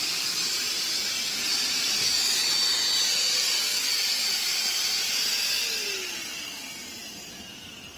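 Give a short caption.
Handheld electric disinfection fogger running.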